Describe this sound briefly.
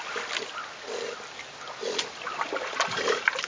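A dog swimming, with gentle water lapping and trickling around it and the small skiff, and a faint puff of the dog's breathing now and then.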